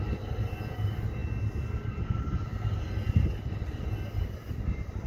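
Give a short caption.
Bombardier multilevel commuter coaches rolling past: a steady low rumble of steel wheels on rail, with a few short clunks.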